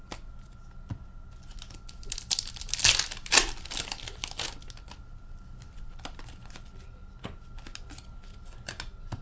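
An Upper Deck hockey card pack wrapper crinkling and tearing open, loudest about three seconds in, with short clicks of cards being handled and flicked through.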